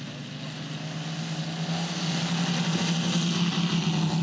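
The three Moki five-cylinder four-stroke radial engines of a giant radio-controlled Junkers Ju 52 model running at takeoff power. Their steady drone grows louder as the model rolls down the grass strip towards liftoff.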